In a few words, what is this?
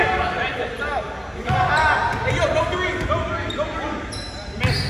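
basketball bounce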